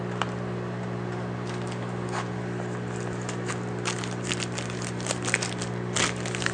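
Plastic bag crinkling in short, sparse rustles and ticks as it is handled around a sledgehammer head, over the steady hum of a running microwave oven.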